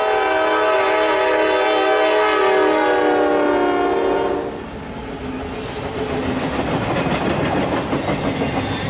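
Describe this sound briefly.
Diesel freight locomotive's air horn blowing the grade-crossing signal of long, long, short, long as the train approaches. The horn stops as the lead locomotive goes by, and double-stack intermodal cars roll past with wheels clattering over the rail joints.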